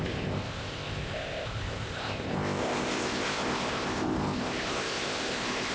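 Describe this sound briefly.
Inside a skydiving plane's cabin: steady low drone of the propeller aircraft's engine.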